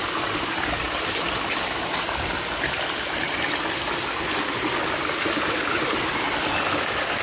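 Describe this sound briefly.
Shallow forest stream running over rocks and boulders, a steady rushing hiss of water.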